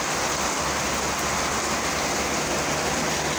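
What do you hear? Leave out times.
Steady rain falling, an even hiss that holds level throughout.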